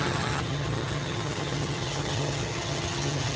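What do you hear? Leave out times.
Freight train rolling past close by: a steady rumble and clatter of hopper-car wheels on the rails under a low diesel drone.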